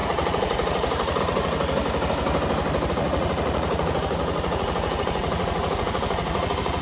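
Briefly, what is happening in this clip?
Yamaha YS125's 124 cc air-cooled single-cylinder four-stroke engine idling steadily in neutral.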